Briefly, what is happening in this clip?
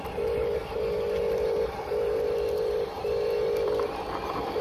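Electric drive motor and gearbox of a Huina 1573 RC dump truck, a steady whine that cuts out and starts again more than a dozen times as the throttle is applied and released in short bursts.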